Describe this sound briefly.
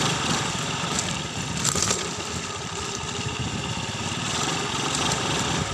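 Motorcycle engine running steadily in third gear at low road speed on a rough unpaved road, mixed with tyre and wind noise and a few brief rattles.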